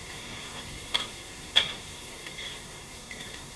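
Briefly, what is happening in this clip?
Metal spatula knocking and scraping against an aluminium wok while stir-frying clams.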